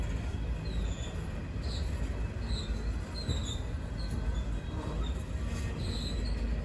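Empty coal hopper cars of a freight train rolling past on the rails: a steady low rumble, with short high-pitched wheel squeals several times.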